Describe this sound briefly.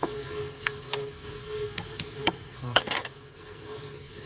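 Wood lathe running with a steady hum and hiss as a wooden vessel spins on it.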